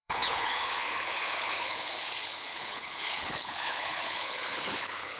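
Diesel engine running steadily, a low hum under dense engine noise, cutting in suddenly just after the start.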